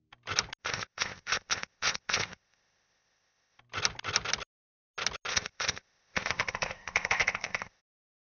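Typing: quick runs of sharp key clicks in several short bursts with dead silence between them.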